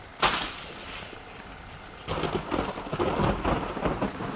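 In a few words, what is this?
dry brush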